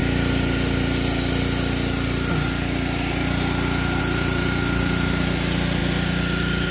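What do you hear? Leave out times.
Small gasoline engine of a pressure washer running at a steady speed, with the hiss of its water jet.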